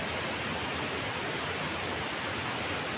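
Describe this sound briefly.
Water pouring over a small weir in a shallow river: a steady, unbroken rush.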